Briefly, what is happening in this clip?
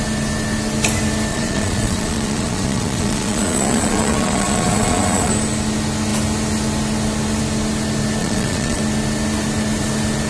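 Neway PM30120MS gantry machining center running with a steady electrical hum.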